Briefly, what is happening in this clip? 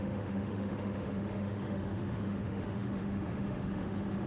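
A moving train heard from inside the driver's cab: a steady, unchanging low hum and running drone.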